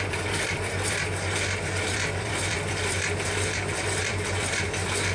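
Small electric motor driving a crank-and-linkage rig that flaps an acrylic foil up and down: a steady hum with rapid, regular clicking and rattling from the mechanism.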